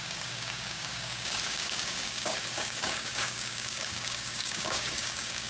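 Diced red potatoes crackling and sizzling in a hot skillet as they brown after cooking soft. From about one and a half seconds in, a spatula scrapes through and turns them, and the sizzle gets louder with a run of crackles.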